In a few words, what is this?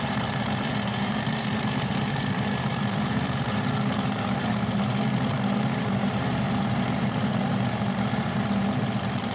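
tractor engine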